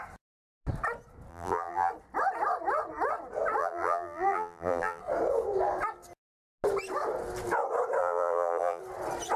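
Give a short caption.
Many kennelled shelter dogs barking, yipping and howling at once, a continuous din of overlapping barks and howls.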